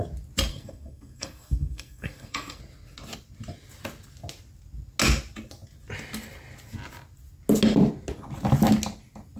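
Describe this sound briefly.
Screwdriver turning out the small JIS screws of an Echo CS-271T chainsaw's plastic top cover: scattered light clicks and scrapes.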